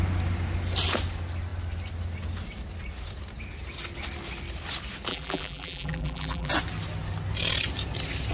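Hand pruners snipping through old white ginger stalks at ground level, a few sharp clicks spaced out, the loudest about one and a half seconds in and more in the last few seconds, with rustling of the cut stems and dry leaves.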